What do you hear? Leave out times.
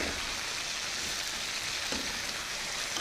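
Raw chicken pieces sizzling in hot oil in a steel kadai, stirred with a metal ladle that knocks and scrapes against the pan a few times.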